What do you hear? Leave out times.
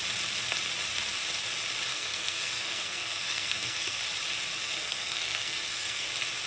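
Chopped tomatoes, zucchini, onion and carrot frying in olive oil in an enamelled pan: a steady sizzle that slowly grows quieter.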